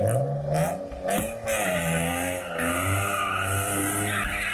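Car engine revving up about half a second in. From about one and a half seconds in, tires squeal steadily over the wavering note of the HR-swapped Infiniti G35's V6 as it drifts.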